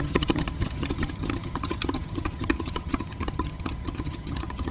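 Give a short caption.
Rapid, continuous fingertip tapping and clicking on a hard handheld object held close to the microphone. Under it runs a steady faint whine and low hum from a faulty microphone.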